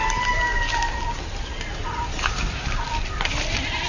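A rooster crowing, the long held end of the crow stopping a little over a second in, followed by two short calls. A few sharp crackles, like dry leaves or twigs being stepped on, come in between.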